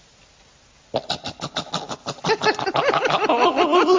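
A man and a woman giggling in quick, wavering bursts, starting about half a second in after near silence.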